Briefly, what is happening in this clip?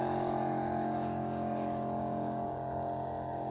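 Drag boat engine at full throttle as the boat launches and runs down the course. Its steady high note fades as the boat pulls away.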